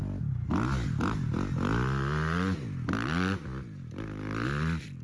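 Dirt bike engine revving hard in four or five bursts, its pitch climbing and dropping each time, as the bike is ridden through soft sand.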